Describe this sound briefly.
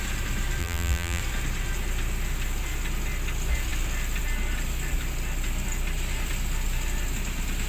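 Diesel engine of a UD Croner garbage truck running steadily, a continuous low rumble.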